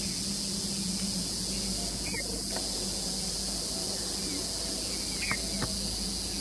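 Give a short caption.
Steady high-pitched drone of an insect chorus.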